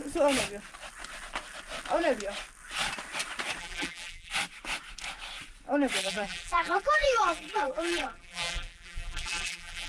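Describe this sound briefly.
Steel shovel scraping over a concrete floor and turning a sand-and-cement mix, stroke after stroke, with short pitched calls heard now and then between the strokes.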